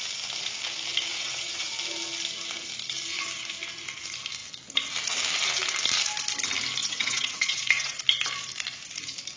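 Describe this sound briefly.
Whole spices (dry red chilli, bay leaf and panch phoron) sizzling and crackling in hot mustard oil in a non-stick pan, stirred with a flat wooden spatula scraping across the pan.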